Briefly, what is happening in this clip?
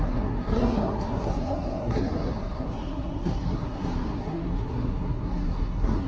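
Steady rumbling hum of an indoor tennis hall.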